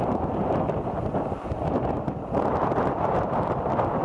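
Strong gusty wind buffeting the microphone, a dense rumbling rush that swells and dips. From about two and a half seconds in it turns somewhat brighter.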